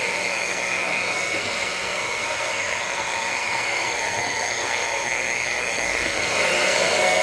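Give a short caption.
Electric hand mixer running steadily, its twin beaters whirring through chocolate cake mix in a steel bowl.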